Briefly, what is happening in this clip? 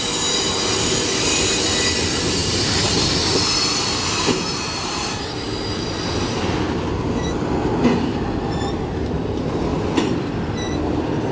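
Double-stack intermodal freight train rolling past.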